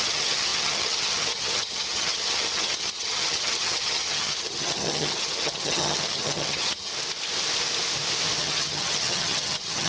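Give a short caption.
Heavy thunderstorm rain pouring down, a steady dense hiss.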